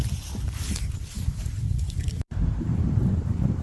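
Wind rumbling on the phone microphone, with faint rustling and soft steps in dry leaves and grass. The sound drops out for an instant at a cut about two and a half seconds in.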